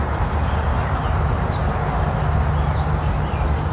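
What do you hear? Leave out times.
Outdoor garden background: a steady low rumble with faint, scattered bird chirps over it.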